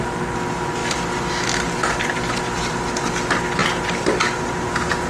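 A spatula scraping ground pepper, onion and herb paste out of a plastic food-processor jar into a plastic mixing bowl: soft scrapes and a few light knocks, over a steady hum.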